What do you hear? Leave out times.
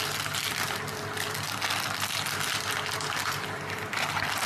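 Small clear plastic component bags crinkling and rustling as they are handled, with many short, irregular crackles.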